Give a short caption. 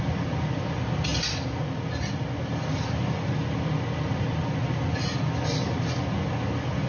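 Cooking utensils clinking and scraping against a wok and dishes while stir-frying noodles, a dozen or so scattered sharp clinks over a steady low hum.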